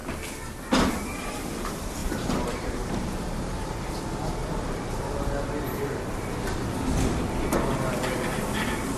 St. Luke's Hospital, Milwaukee, WI, USA - elevator
25 September 2016, ~12:00